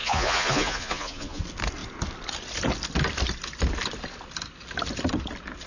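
River water splashing and sloshing, with several short sharp knocks scattered through it.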